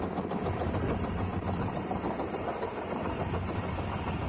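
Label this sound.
bulldozer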